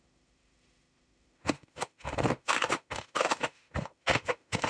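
Hard plastic high-chair trays and divided plates being handled: after a silent start, a quick irregular run of scraping and clattering knocks begins about one and a half seconds in as the tray is pulled off its base.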